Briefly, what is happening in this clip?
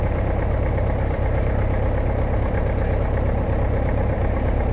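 Single-engine light aircraft's engine and propeller heard from inside the cockpit, running steadily at low revs.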